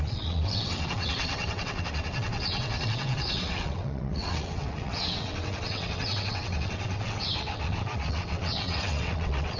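A kitchen sponge scrubbing the inside of a pot with cream cleaner, lifting burnt-on stains: a steady rubbing, with short high chirps every second or so.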